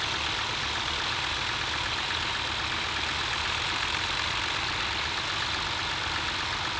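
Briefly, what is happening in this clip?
Engine of a vintage grey Ferguson tractor running steadily as it pulls a mounted plough through stubble, working under ploughing load.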